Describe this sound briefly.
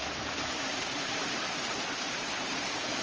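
Waterfall: a steady rush of falling water, unchanging throughout.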